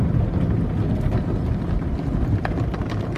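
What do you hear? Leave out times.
Automatic car wash heard from inside the car's cabin: a steady low rumble of water and wash brushes working over the body, with a few sharp knocks.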